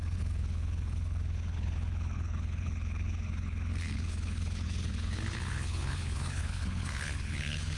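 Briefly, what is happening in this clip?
Dirt bike engine heard from a distance, its pitch rising and falling as the throttle is worked, with two clear rev-ups and drops.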